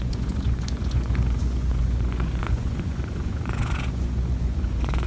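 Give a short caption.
Five-week-old kitten purring.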